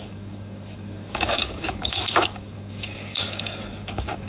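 Sheet of thin black card being handled and laid down on a plastic cutting mat: a few short dry scrapes and rustles, then a sharp tap about three and a half seconds in, over a faint steady hum.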